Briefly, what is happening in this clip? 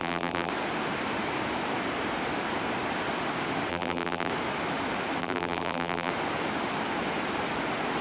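Rocky mountain stream rushing over stones: a loud, steady rush of water.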